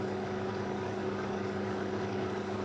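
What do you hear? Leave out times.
Steady hum and hiss of a running motor, even throughout.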